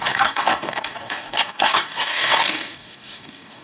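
Clear plastic wrapper crinkling as a cardboard kit box is unwrapped and opened by hand, a run of crackles and clicks that dies away about three seconds in.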